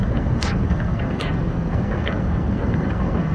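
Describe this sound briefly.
Rain falling, with scattered drops ticking on nearby surfaces, over a steady low rumble.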